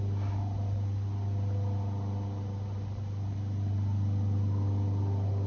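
Sphynx kitten purring close to the microphone: a steady low rumble.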